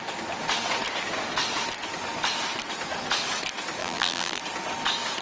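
Automatic sheet-fed offset printing press running, its feed mechanism clacking in an even rhythm a little faster than once a second over a steady mechanical clatter and a faint whine.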